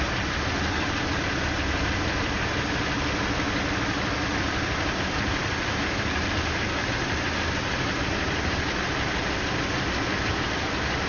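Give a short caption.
Car engine idling steadily, with a constant low hum.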